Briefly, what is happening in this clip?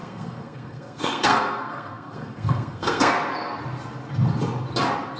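Squash rally.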